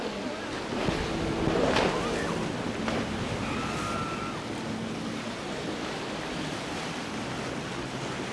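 Surf and wind noise on the microphone, with the motor of a small inflatable tender running fast underneath as it planes through choppy water.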